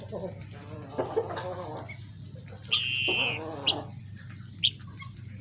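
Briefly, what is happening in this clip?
Guinea fowl clucking and giving short calls while they feed, with scattered short clicks throughout.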